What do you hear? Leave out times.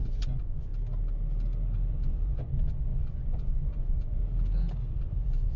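Steady low rumble of a car's engine and tyres heard from inside the cabin while driving slowly, with a few scattered clicks and knocks.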